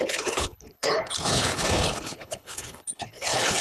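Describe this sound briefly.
Packing material being pulled out of a metal shipping frame: plastic sheeting rustling and foam panels scraping, in irregular bursts with short pauses between them.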